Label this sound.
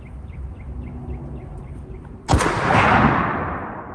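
rifle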